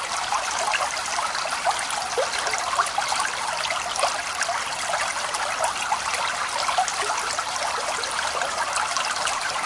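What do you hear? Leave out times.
Small stream trickling and babbling steadily, a constant rush of water with many quick little splashes.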